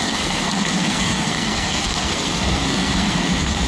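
Burgers and onion slices sizzling quietly on a cast iron griddle over low heat, with faint crackles and a low steady rumble underneath.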